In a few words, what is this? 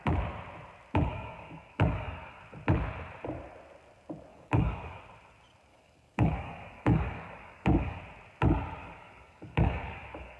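basketball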